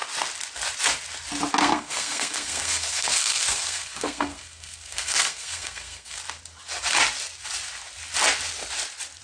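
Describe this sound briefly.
Plastic bubble wrap crinkling and tearing as it is cut with scissors and pulled off a packaged phone case, with many sharp crackles.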